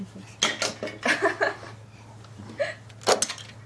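Plastic Duplo bricks clattering as a toddler handles them and presses them onto a brick castle, in a few short bursts, mixed with the toddler's brief vocal sounds.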